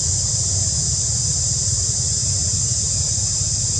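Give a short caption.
A steady, high-pitched insect drone in the surrounding forest, over a low background rumble.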